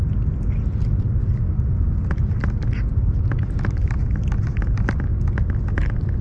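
A cat eating from a paper bowl close up: irregular small clicks and smacks of chewing and licking, several a second, over a steady, loud low rumble.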